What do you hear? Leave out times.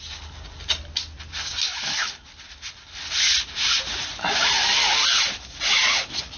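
Aluminium cot poles being pushed down through the fabric sleeves along the sides of a camping cot bed: a scraping, rubbing hiss in several long strokes, with a few light knocks of the poles.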